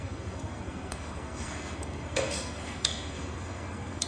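A few light clinks and clicks of dishes and utensils while someone eats, over a steady low hum.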